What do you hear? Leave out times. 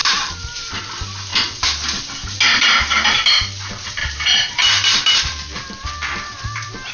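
Noodle stir-fry with vegetables and sausage sizzling in a nonstick frying pan while metal tongs toss it, scraping and clattering against the pan. Plates clink against each other and the counter.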